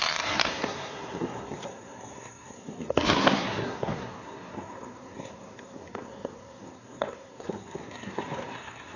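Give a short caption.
Fireworks going off.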